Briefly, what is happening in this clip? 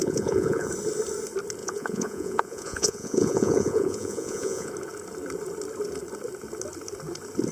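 Scuba diver breathing through a regulator underwater.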